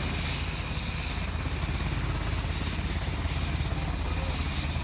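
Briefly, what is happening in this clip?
UH-60 Black Hawk helicopter running on the ground with its rotors turning, warming up before takeoff: a steady heavy rotor thrum with a constant high turbine whine from its twin T700 turboshaft engines.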